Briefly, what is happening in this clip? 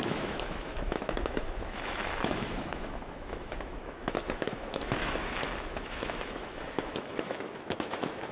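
Fireworks and firecrackers going off across a city: a continuous barrage of bangs and crackling.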